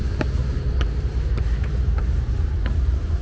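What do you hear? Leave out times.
Footsteps climbing granite stairs.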